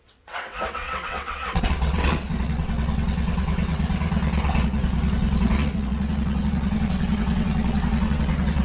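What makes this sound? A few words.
motorcycle engine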